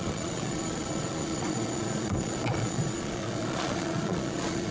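Two sharp knocks of hand tools on a wooden workbench, about half a second apart, as a plane is put down and a file taken up, followed near the end by a few faint strokes of the file on the wood. A steady low hum and a thin high whine sit underneath.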